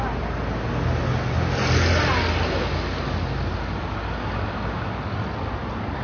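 City street traffic: a steady low engine hum, with a vehicle passing loudest about two seconds in, then fading.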